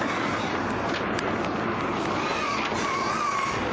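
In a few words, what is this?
pigs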